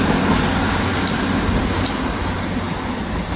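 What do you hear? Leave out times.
Two coupled Class 150 Sprinter diesel multiple units (four coaches) passing close along the platform. The diesel engines give a steady low drone and there are a few clicks.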